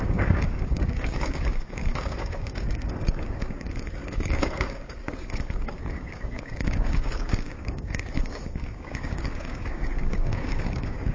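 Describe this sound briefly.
2016 GT Fury World Cup downhill mountain bike running fast down a dirt and rock trail: tyres crunching and rolling over the ground with a constant clatter of sharp knocks from the bike and chain over the bumps, and wind rumbling on the microphone.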